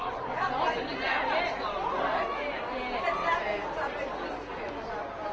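Several voices calling and shouting over one another at an Australian rules football game, players on the field and onlookers at the boundary, with no single clear speaker.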